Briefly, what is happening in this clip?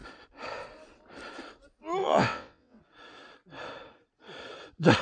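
A person breathing hard and fast, out of breath from exertion.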